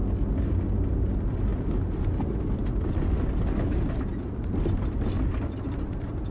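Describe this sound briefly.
Steady engine and tyre rumble of a car towing a caravan, heard from inside the cabin while driving on a narrow country road.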